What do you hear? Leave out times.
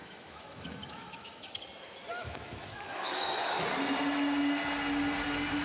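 Indoor handball play: the ball bounces on the court and shoes squeak.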